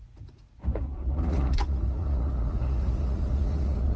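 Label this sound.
truck engine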